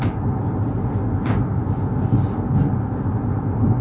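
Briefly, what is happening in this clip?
Air conditioner running with a steady low hum, a few faint clicks over it.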